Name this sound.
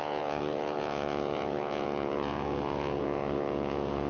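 propeller airplane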